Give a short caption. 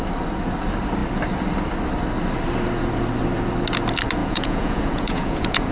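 Car driving along a road, heard from inside the cabin: a steady engine and tyre hum.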